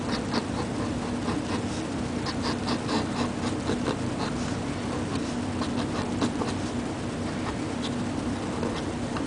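Nib of a circa-1955 Onoto fountain pen scratching across paper in short, quick strokes that come in irregular clusters, over a steady low hum.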